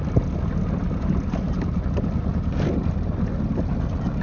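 Steady low rumble of wind buffeting the microphone on an open boat, with a few faint knocks.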